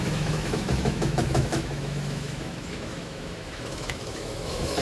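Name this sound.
engine hum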